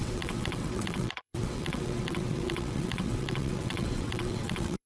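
Typing on a computer keyboard: a steady run of single keystrokes, about three or four a second, as a user name and password are entered at a log-on prompt. The audio cuts out to silence twice, briefly.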